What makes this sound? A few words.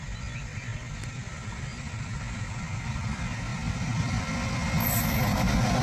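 train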